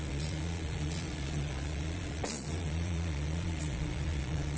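A steady mechanical hum with a hiss over it, and one sharp tap about halfway through.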